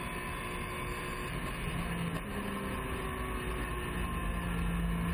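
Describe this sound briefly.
Porsche 911 GT3 Cup race car's flat-six engine at racing revs, heard inside the cabin, with wind and road noise. The engine note drops and climbs again several times as the car brakes and shifts gear through the corners.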